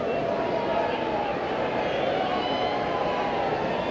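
Steady murmur of a baseball stadium crowd, with faint voices blended into an even hum.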